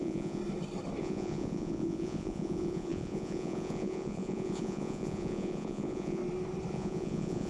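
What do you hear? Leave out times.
Razor Crazy Cart's electric drive motor whining steadily as the cart drives over a tiled floor.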